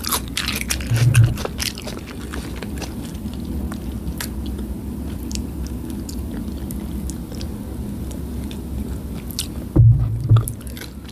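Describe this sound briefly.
Close-miked chewing of crunchy Nacho Cheese Doritos taco shells with beef filling.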